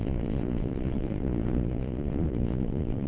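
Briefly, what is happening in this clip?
Wind buffeting the microphone of a camera carried on a paraglider in flight.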